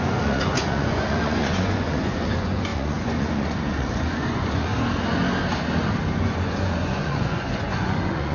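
Steady street traffic noise: the engine rumble of a motor vehicle close by, with a few faint clicks.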